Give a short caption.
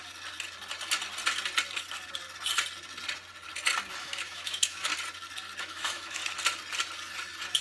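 Let's Go Fishin' toy fishing game running. Its battery motor turns the plastic pond with a steady whir and a constant stream of clicks and rattles. Plastic taps from the fishing poles and fish pieces are mixed in.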